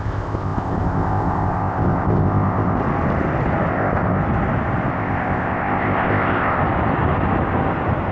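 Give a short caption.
The GE90 jet engines of a Boeing 777-300ER as it rolls along the runway after touchdown.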